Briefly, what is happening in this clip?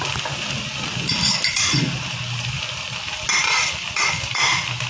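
Vegetable omelette sizzling in a frying pan with a steady hiss, while a fork scrapes and taps against the pan.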